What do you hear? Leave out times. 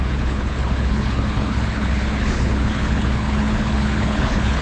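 HGV diesel engine running with a steady low drone.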